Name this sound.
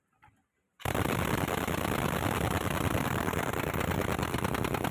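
impact wrench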